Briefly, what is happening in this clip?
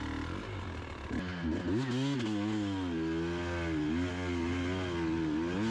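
KTM 300 EXC two-stroke single-cylinder enduro engine being ridden over rough ground, its pitch rising and falling again and again as the throttle is worked on and off.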